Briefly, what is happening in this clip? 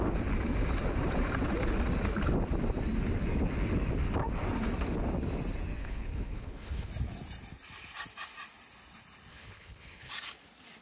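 Wind noise on a helmet-mounted camera and knobby mountain-bike tyres rumbling over a dirt trail on a descent.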